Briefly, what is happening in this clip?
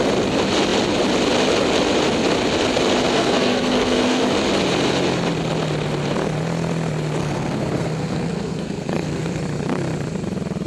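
Kawasaki dirt bike engine running at a steady trail speed, heard from the rider's seat.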